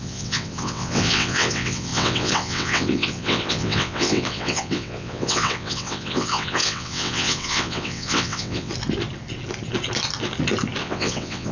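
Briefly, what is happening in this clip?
Close-miked eating: a crisp hash brown patty with melted cheese being torn, bitten and chewed, with many small crunches and wet mouth clicks.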